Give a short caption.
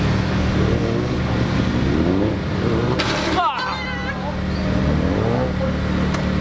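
Suzuki GSX1300R Hayabusa inline-four engine revving up again and again as it accelerates out of tight turns and backs off between them, with other motorcycles running steadily underneath.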